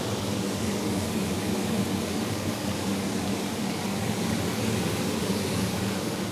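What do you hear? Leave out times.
Steady mechanical hum.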